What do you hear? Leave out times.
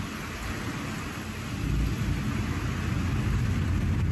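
Steady rain hissing, with rolling thunder.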